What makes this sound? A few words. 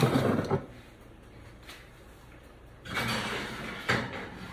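oven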